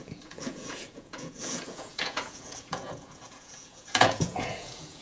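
Small plastic clicks and cable rustling as gloved hands unplug and pull the power supply's 4-pin CPU power connector and wiring loose inside a desktop PC case. There is a louder clatter about three and a half seconds in and again near the end.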